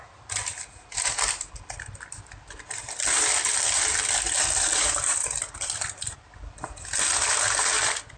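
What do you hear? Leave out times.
Thin plastic piping bag crinkling.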